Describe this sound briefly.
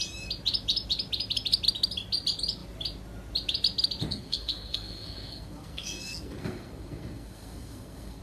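Himalayan (grey-crowned) goldfinch singing.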